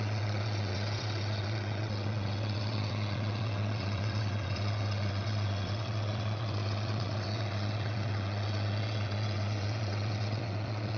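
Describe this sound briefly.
Steady, unchanging low machine hum with one strong low tone.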